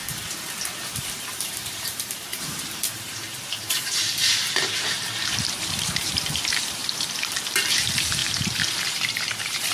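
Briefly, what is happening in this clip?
Sea fish pieces sizzling and crackling as they fry in hot soybean oil in a metal wok, with a few sharp clicks along the way.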